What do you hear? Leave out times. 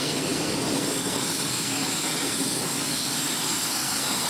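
Multi-turbine pulling tractor running its Isotov TV2 helicopter turboshaft engines at full power under load on the track: a steady jet-like rush with a thin high whine that wavers in pitch.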